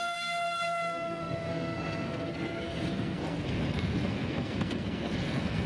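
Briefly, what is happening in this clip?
LDE2100 (class 060-DA) diesel-electric locomotive with its Sulzer diesel engine, sounding its single-note horn as it approaches: two blasts.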